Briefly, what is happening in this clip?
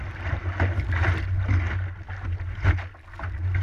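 Wind buffeting the microphone of a camera fixed on an Optimist sailing dinghy under way, with water rushing past and slapping irregularly against the small hull as it crosses the chop.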